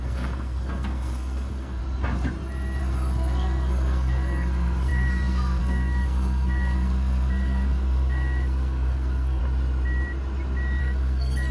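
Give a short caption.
Komatsu PC200 excavator's six-cylinder diesel engine running steadily under load, with sharp cracks and knocks as the bucket pushes over a tree and tears at its roots.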